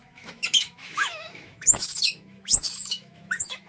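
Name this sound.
monkey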